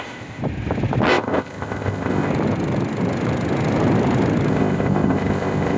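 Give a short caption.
Vehicle horns.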